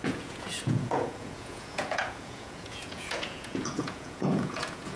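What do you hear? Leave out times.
Wired handheld microphone being handled: scattered knocks, bumps and rustles.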